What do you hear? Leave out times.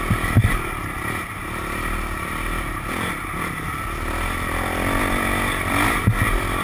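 Dirt bike engine running under varying throttle on a rough trail, its pitch rising and falling, with several sharp knocks and clatter along the way.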